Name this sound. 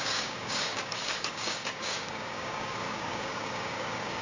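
rotary tool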